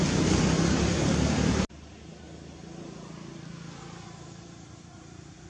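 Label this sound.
background noise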